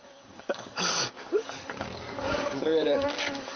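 Mosquitoes buzzing close to the microphone, their whine wavering as they fly past, under a man's voice, with one short hiss about a second in.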